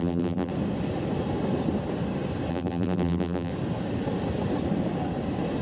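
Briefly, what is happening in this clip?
A freight train of tank cars rolling steadily past at speed. Its steel wheels clatter over the rail joints in a continuous run of clicks.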